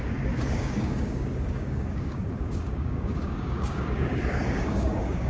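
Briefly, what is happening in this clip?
Steady outdoor rumble of wind buffeting the microphone mixed with road traffic.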